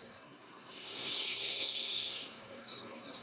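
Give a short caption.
Small birds chirping in scattered bursts of short, high chirps.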